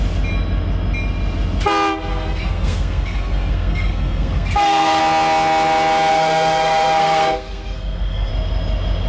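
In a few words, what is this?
train horn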